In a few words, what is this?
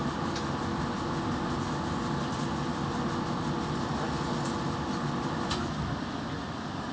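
train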